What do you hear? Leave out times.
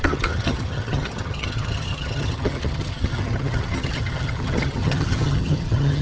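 Mountain bike being ridden over a rough dirt trail: a steady rumble of tyres and wind on the microphone.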